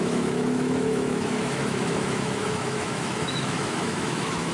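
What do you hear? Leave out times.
Heavy diesel box trucks passing slowly, with engines running and a steady hiss of tyres on wet pavement.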